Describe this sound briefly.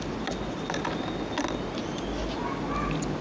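A few small, sharp clicks of fine beading wire and beads being handled between the fingers as the wire is threaded back through a bead and pulled tight.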